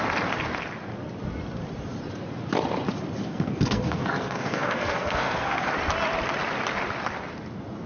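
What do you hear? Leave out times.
Tennis play on a hard court: sharp racket strikes and ball bounces, broken by bursts of crowd applause and cheering after points.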